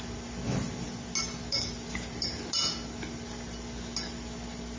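A metal fork clinking and scraping against a ceramic dinner plate while eating: a handful of sharp clinks, the loudest about two and a half seconds in.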